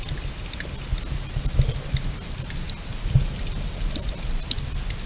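Stream water and current heard underwater through a waterproof camera housing: a muffled low rumble with faint scattered ticks, and two dull knocks about one and a half and three seconds in.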